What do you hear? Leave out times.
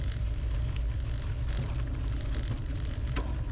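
Mountain bike riding over a dirt trail: a steady heavy rumble of wind and vibration on the microphone, with frequent small clicks and rattles from the bike jolting over the bumps.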